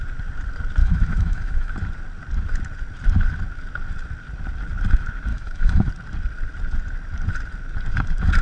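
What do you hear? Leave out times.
Mountain bike ridden fast over rough dirt singletrack, heard from a chest-mounted camera: wind rumble on the microphone with repeated knocks and rattles from the bike, and a steady high buzz.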